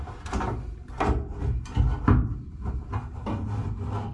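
Fuel pump access cover being lifted out of the trunk floor hatch: a string of sharp knocks, clicks and scraping as it is handled, over low rumbling handling noise.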